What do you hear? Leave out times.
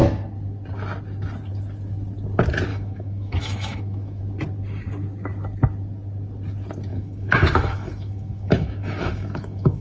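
Salad being mixed in a large bowl with a pair of salad servers.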